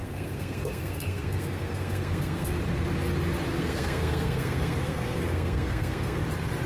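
Steady low rumble of street background noise, like passing traffic, with a few light clicks over it.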